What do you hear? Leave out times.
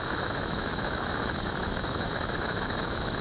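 Turbine helicopter running on the ground with its main rotor turning: a steady high whine over a constant rushing noise, with no change in speed.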